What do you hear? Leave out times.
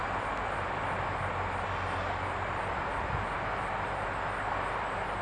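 Steady outdoor background noise: an even hiss, with a faint low hum that fades in and out, and a faint high ticking repeating evenly throughout.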